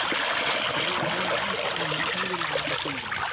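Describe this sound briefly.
A crowd of fish thrashing and splashing in shallow muddy water as they feed on kitchen scraps: continuous sloshing and spattering.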